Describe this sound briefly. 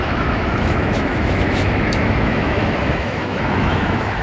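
Steady low rumble of distant engine noise.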